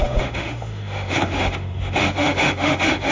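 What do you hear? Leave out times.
Hand saw cutting a thin wooden plank in repeated back-and-forth strokes.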